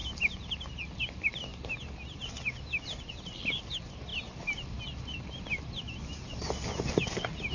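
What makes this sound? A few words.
guineafowl chick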